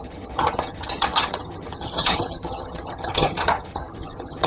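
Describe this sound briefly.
Sheet-metal heater cover being pressed into place on the back panel of a tumble dryer: a scattering of light metallic taps and clicks.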